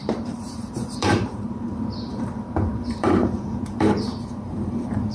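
Wooden spoon stirring oat porridge and milk in a small metal saucepan, knocking lightly against the pan's side and bottom about five or six times at uneven intervals.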